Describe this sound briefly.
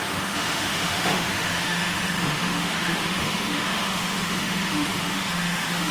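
Robot vacuum cleaner running: a steady motor hum with a hiss from its suction and brushes as it cleans along the baseboard.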